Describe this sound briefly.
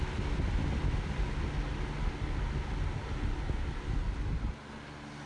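Lasko 3733 box fan running, its airflow buffeting the microphone held close to the grille as a loud low rumble.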